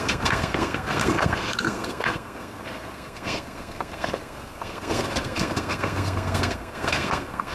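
Handling noise at a shop workbench: light knocks, taps and rustling as small parts and a can are picked up and set down, with footsteps, in two bursts with a pause between.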